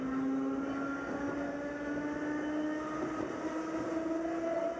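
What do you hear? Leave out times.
Nose-suspended (tsurikake) traction motors of an Ohmi Railway 220 series electric railcar whining under power, the pitch rising steadily as the train gathers speed, over the noise of the wheels on the rails.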